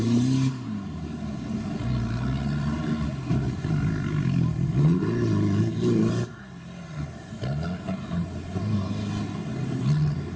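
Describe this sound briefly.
A competition off-road 4x4's engine revving hard, its pitch rising and falling again and again as the throttle is worked.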